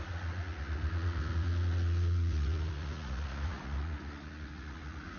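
Road traffic passing close by: cars and vans driving past, their engine and tyre noise swelling to a peak about two seconds in and then easing off.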